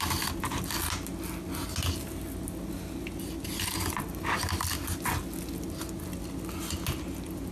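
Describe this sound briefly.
Knife cutting along the backbone and ribs of a morwong on a wooden cutting board: intermittent short scraping and crunching strokes.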